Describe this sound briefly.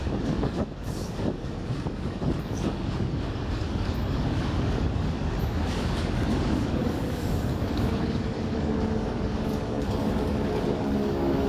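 A freight train of enclosed autorack cars rolling past at steady speed: a continuous rumble and rattle of steel wheels on rail, with faint clicks at the rail joints.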